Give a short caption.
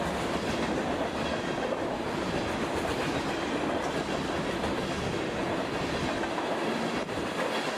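Freight train of tank cars rolling past, a loud, steady rumble of steel wheels on rail with the clickety-clack of wheels over rail joints.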